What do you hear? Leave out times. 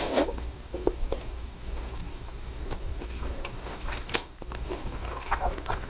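Close-up chewing of raw salmon sashimi: a steady run of soft, wet mouth clicks and smacks as the fish is bitten and chewed.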